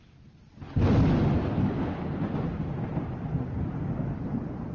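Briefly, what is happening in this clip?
Thunder.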